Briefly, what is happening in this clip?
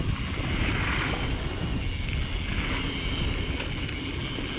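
Mountain bike rolling fast down a packed-dirt trail: wind buffeting the action-camera microphone over the rumble of the tyres on the dirt, rising and falling with the terrain.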